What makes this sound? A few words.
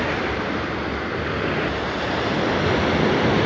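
ocean waves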